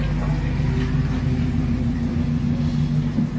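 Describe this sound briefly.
Steady low mechanical hum with a couple of held low tones, unchanging throughout.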